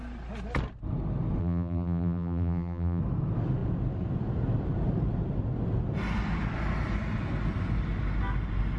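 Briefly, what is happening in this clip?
Steady low rumble of a car's engine and tyres heard from inside a moving taxi, through several cuts.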